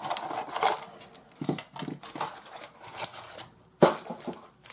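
Crinkling and rustling of a Sportsclix booster pack being opened by hand, with light clicks of the plastic figures inside and one sharp click about four seconds in.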